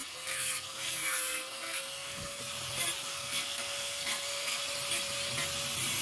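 Angle grinder with a thin cut-off disc running with a steady whine while cutting through square steel pipe. The cutting hiss rises and falls as the disc bites into the metal and eases off.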